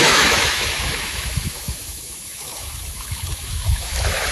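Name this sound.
sea waves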